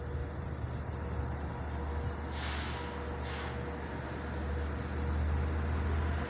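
Long Island Rail Road diesel locomotive approaching, its engine running steadily and growing a little louder as it nears. About two and a half and three and a half seconds in come two short hisses of air, the first longer, typical of the air brakes as the train slows into the station.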